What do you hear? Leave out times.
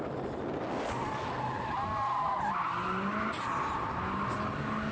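Nissan Silvia drift car's engine revving up and down over and over while drifting, with its tyres squealing.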